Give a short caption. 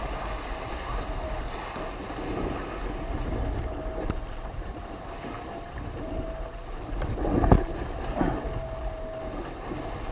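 Wind buffeting the microphone and water rushing past an RS600FF hydrofoil dinghy sailing at about 17 knots. A thin steady whistle comes and goes.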